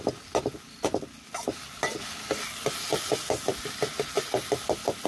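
Steel ladle knocking and scraping against a steel kadhai while stirring a frying tomato-onion gravy paste, the taps coming quicker, about five a second, toward the end. A frying sizzle rises under the taps from about halfway in.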